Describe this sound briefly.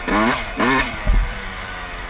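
Yamaha YZ125's two-stroke single-cylinder engine under way at low speed. The throttle is blipped repeatedly, each time the revs shooting up and dropping straight back, with lower running in between.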